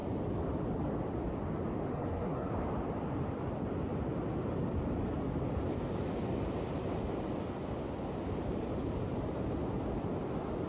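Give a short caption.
Ocean surf breaking and washing up a sandy beach.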